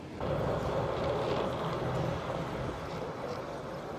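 Longboard with a broken truck rolling and scraping over a concrete floor, a rough steady grinding that starts suddenly about half a second in.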